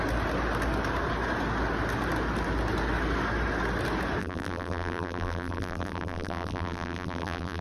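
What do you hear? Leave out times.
Model train rolling past on its track: a steady rumble with a low hum and many quick clicks as the wheels run over the rails.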